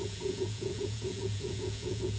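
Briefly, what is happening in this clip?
Lathe-mounted slotting attachment cutting internal splines in a steel workpiece, with a rapid, even pulse from its cutting strokes over a low machine hum.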